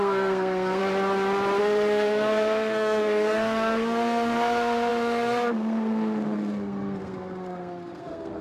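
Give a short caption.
Honda Civic Si race car's four-cylinder engine at high revs, heard from inside the car, pulling steadily on the straights.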